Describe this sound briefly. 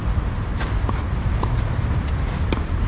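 Tennis rally on clay.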